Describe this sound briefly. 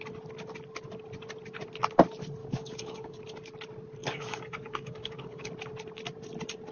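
Close-miked eating sounds of a person chewing a mouthful of fish and rice: wet chewing and lip smacking, with many irregular small clicks. A steady hum runs underneath.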